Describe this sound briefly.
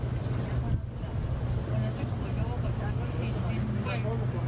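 Steady low engine drone of boats on the harbour water, mixed with wind on the microphone and faint distant voices.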